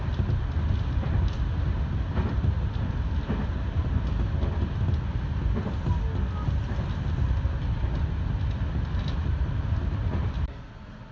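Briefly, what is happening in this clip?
Nankai electric commuter train running, heard from inside the driver's cab: a steady low rumble of wheels and running gear with many sharp clicks scattered through.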